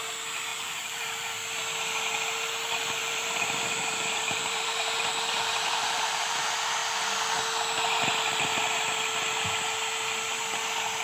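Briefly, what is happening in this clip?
Electric drill running steadily with a steady motor whine as it spins a disc blade into lawn grass as a homemade grass cutter.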